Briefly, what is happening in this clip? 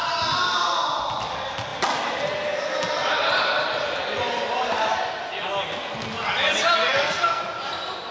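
Balls bouncing and thudding on a sports-hall floor, echoing in the large room, over continuous background chatter from many voices.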